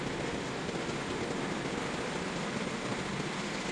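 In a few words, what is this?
ship machinery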